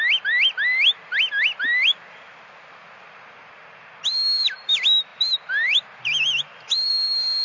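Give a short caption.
Sheepdog handler's whistle commands to a working dog on sheep.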